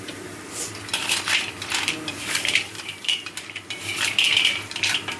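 Spatula scraping and knocking in a wok as a stir-fry of sea snails in their shells is tossed, the shells clattering, in irregular strokes.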